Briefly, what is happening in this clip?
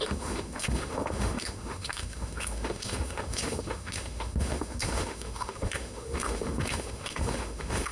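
Close-miked chewing of mutton curry and rice eaten by hand: wet mouth clicks and crunchy bites, irregular and continuous.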